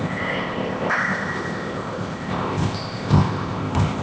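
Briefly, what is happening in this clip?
Basketball bouncing and thudding on a gym floor during a solo shooting drill.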